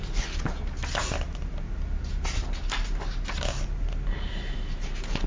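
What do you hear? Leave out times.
Pages of a paperback book being turned by hand one after another, each turn a short papery swish, over a low steady hum.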